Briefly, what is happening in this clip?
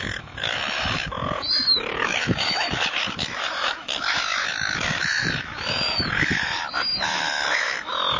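A flock of silver gulls squawking, harsh repeated calls overlapping one another, over a constant background hiss.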